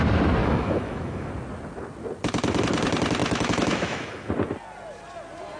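Machine-gun fire: a long echo dies away from a burst just ended, then a second rapid burst of about a second and a half comes about two and a half seconds in and rings off into the street.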